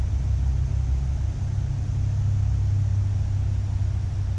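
Steady low rumble with a faint hiss above it.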